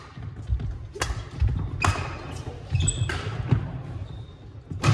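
Badminton rally: rackets hit the shuttlecock five times with sharp pops about a second apart, each echoing in the hall. Duller thuds of footsteps on the wooden court floor fall between the hits.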